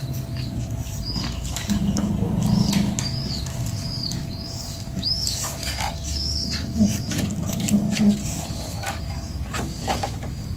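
A pug scuffling and rolling on a rough doormat as it tussles with a stuffed toy, with short low grunts. A run of high chirps, roughly two a second, sounds over it in the first half.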